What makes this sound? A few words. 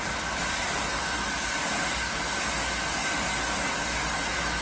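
gas torch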